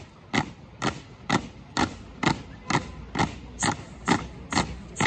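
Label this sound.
marching footsteps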